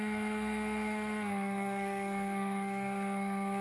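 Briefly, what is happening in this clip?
Motor and propeller of a radio-controlled model plane, heard close from the onboard camera, giving a loud steady whine.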